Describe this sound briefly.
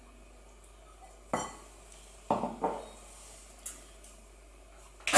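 A few light knocks and clinks against a glass bowl.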